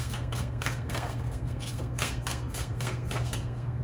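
A deck of cards shuffled overhand by hand: a quick run of soft flicks, about four a second, as packets of cards slide off one another.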